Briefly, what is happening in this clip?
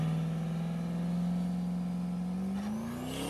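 Duramax turbo-diesel V8 in a drag truck, held at steady high revs.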